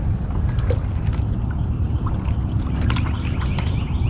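Steady low rumble around an aluminum jon boat, with a few faint water splashes and light knocks as a spotted bass is lowered over the side and let go.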